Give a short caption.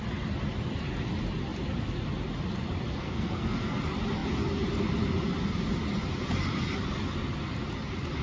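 Storm wind gusting and heavy rain falling.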